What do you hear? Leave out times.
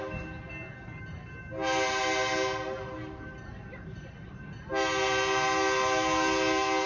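Locomotive air horn sounding a chord in blasts for a road crossing.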